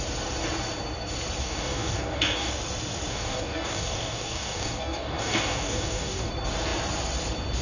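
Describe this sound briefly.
Airless paint sprayer with a 211 tip spraying paint onto a metal railing: a steady spray hiss that cuts out and restarts briefly many times between passes. A few sharp clicks are heard along the way.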